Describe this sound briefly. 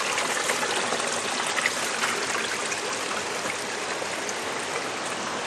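A rainforest stream running over rocks, a steady rush of water.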